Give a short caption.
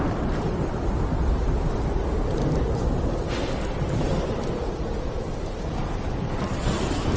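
Thunderstorm: steady heavy rain with low, rolling thunder rumbling up several times.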